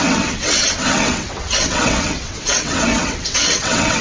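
A 3/16-inch round chainsaw file rasping back and forth across a saw-chain cutter tooth, in a steady run of strokes about one every two-thirds of a second. The file is being pushed down into the gullet below the top plate to sharpen the tooth.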